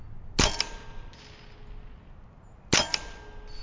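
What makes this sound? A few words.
air rifle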